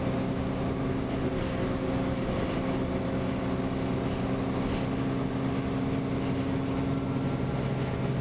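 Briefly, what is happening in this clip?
NefAZ-5299 city bus heard from inside its cabin while driving along at a steady speed: a steady engine and drivetrain drone with several held tones over road noise.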